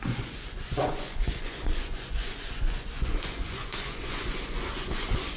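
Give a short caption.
Hand-writing strokes, with short irregular scratchy scrapes and a few light taps as a maths problem is written out.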